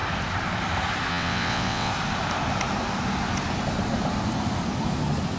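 Steady road traffic noise with wind on the microphone, and one sharp click just after the start.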